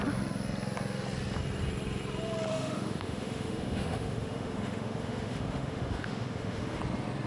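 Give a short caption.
Outdoor background of distant, indistinct voices over a steady low engine hum.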